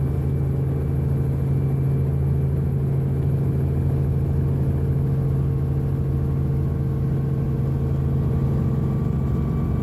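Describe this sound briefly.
Small helicopter's engine and rotor running steadily, heard from inside the cabin: a loud, unbroken drone with a strong low hum.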